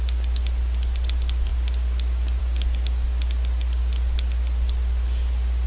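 Light, irregular clicks of thumbs tapping and typing on a smartphone touchscreen, several a second, stopping about four and a half seconds in. A steady low electrical hum runs underneath.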